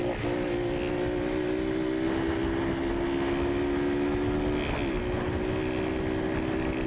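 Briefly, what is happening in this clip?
Small dirt-trail motorcycle engine under way, heard from the rider's seat.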